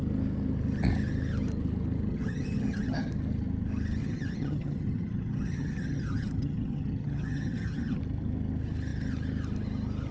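Outboard motor running steadily at trolling speed, a low even hum, while a spinning reel is cranked with a faint repeating whir about once a second. A single sharp knock about half a second in.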